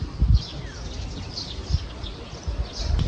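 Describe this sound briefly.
Birds chirping in short calls.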